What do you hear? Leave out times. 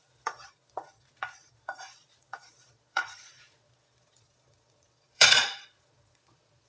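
Wooden spatula scraping thick meat sauce out of a hot, sizzling non-stick pan into a ceramic baking dish.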